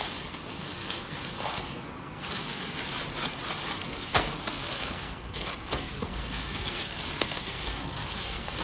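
Plastic bubble-wrap bag rustling and crinkling with many small ticks as a small cardboard box is slid into it and the bag is pressed flat around it, with one sharp click about halfway through.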